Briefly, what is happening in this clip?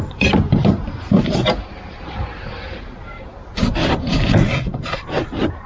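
Kitchen knife cutting a lemon on a wooden chopping board: a series of sharp knocks of the blade on the board.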